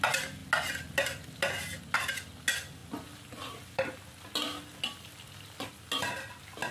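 Slotted metal spatula stirring and scraping chopped chillies, garlic and shallots frying in a wok, with a scrape about twice a second over a steady sizzle.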